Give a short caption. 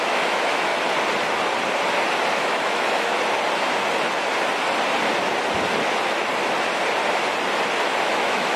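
Heavy rain falling, a steady, even hiss that does not let up.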